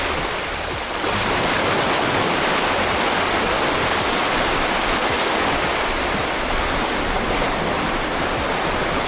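Ocean surf breaking and washing up onto the sand: a continuous rush of waves and foam, swelling a little about a second in.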